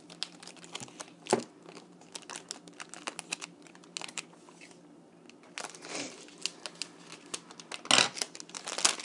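Clear plastic shrink wrap crinkling and crackling as it is cut with scissors and peeled off a hardcover planner. The crinkles come irregularly and are loudest in a few bursts late on.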